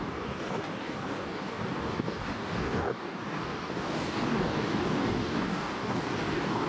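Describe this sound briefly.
Whitewater rapids rushing and splashing as an inflatable kayak runs through them, with wind buffeting the microphone.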